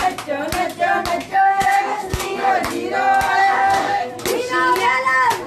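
Women singing Punjabi boliyan together in long held lines, with sharp hand claps about twice a second keeping time.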